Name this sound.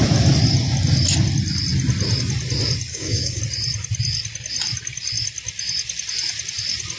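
insect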